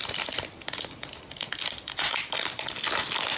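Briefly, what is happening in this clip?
Foil wrapper of a Pokémon trading card booster pack crinkling and tearing as it is pulled open by hand.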